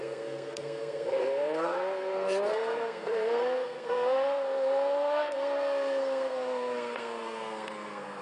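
Sport motorcycle engine holding a steady note, then accelerating hard through the gears: the pitch climbs and drops back at each of about three shifts. Near the end the note slowly falls in pitch and fades as the bike pulls away.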